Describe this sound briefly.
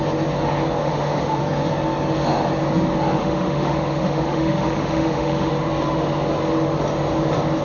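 00 gauge model trains running: a steady electric whir and hum from the locomotives' small motors and wheels on the track, with a few faint clicks.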